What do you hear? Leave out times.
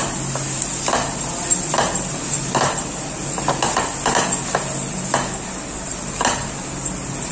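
Silicone spatula stirring sautéed vegetables in a nonstick pan: scattered, irregular soft taps and scrapes of the spatula against the pan, over a faint steady high-pitched whine.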